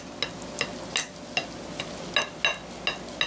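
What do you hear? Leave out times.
Wooden chopsticks tapping against a ceramic plate while scrambled eggs are pushed into a mound: about fifteen light, sharp clicks at an irregular pace, each with a brief ring from the plate.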